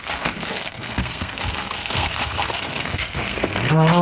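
Bubble-wrap packaging crinkling and crackling as it is handled, with a phone case being worked out of its bubble-wrap pouch.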